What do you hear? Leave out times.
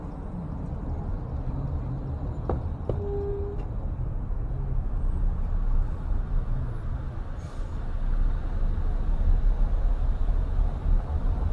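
Steady road noise of a moving car.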